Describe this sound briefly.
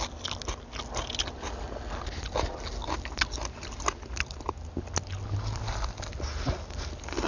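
Close-miked chewing and biting with many crunchy bites, someone eating grilled pork belly with minari.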